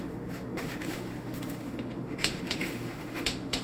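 Rolling pizza-cutter wheel slicing through a baked pizza crust on a metal pizza pan: a scatter of small, sharp clicks and crunches over a steady low hum.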